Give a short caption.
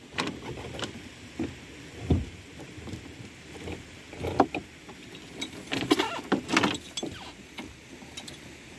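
Irregular knocks, clunks and rattles from handling gear on a small fibreglass boat's deck.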